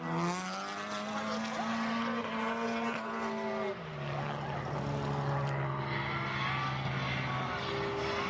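Drift car's engine held at high revs while its tyres screech through a long slide. The engine note stays high and steady, edges up, then drops to a lower held pitch about halfway through.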